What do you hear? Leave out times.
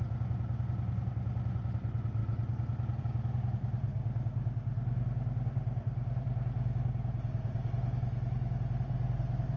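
2010 Harley-Davidson Ultra Limited's air-cooled Twin Cam 103 V-twin idling steadily.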